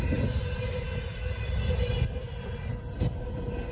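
Double-stack intermodal well cars of a BNSF freight train rolling past: a steady low rumble with wheel clatter and a sharp knock about three seconds in. A steady high tone rides over the rumble.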